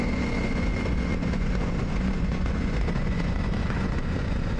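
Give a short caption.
Motorcycle engine running on the move, its pitch stepping up and down several times, over a steady low rush.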